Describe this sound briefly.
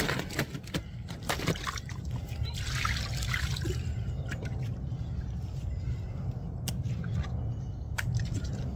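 Handling clicks and knocks as an angler tends a landed carp.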